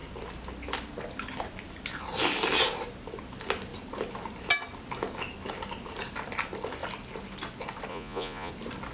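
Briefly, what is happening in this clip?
Close-up eating sounds of a man eating spicy chicken noodles and meatballs: steady wet chewing and mouth smacks, with a few louder slurps of noodles.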